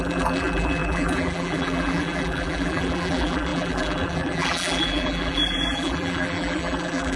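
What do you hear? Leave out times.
MgO board production line machinery running with a steady mechanical hum.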